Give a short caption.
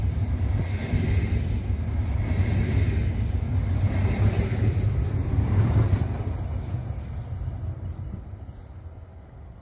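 Double Stadler KISS double-deck electric multiple unit departing and passing close by, a low running hum with wheel-on-rail noise that swells and falls in a repeating rhythm.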